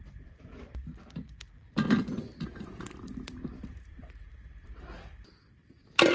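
Metal cookware being handled: a louder scraping knock about one and a half seconds in, scattered light clicks, and a sharp metal clank near the end that rings briefly.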